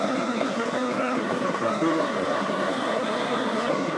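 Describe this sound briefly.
Chicken stew bubbling and sizzling in a large cast-iron cauldron-lid pan over a wood fire.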